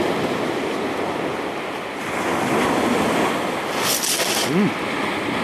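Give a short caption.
Waves breaking and washing on a shingle beach, a steady rush.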